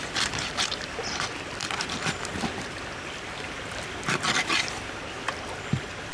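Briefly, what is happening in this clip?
Large knife cutting and scraping through crocodile hide and flesh on a wooden chopping block: a run of faint crackling cuts and scrapes.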